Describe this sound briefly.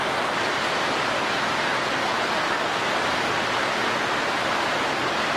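Steady loud rushing noise.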